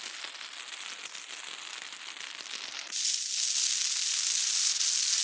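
Crackling and popping of a ground fire burning through grass and fallen pine needles in a longleaf pine forest. About three seconds in it grows louder, with a brighter steady hiss as bigger flames take hold.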